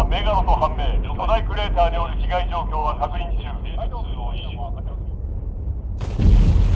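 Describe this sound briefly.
Kaiju film soundtrack: a deep rumbling boom opens, over a steady low rumble.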